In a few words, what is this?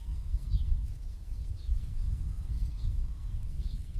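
bird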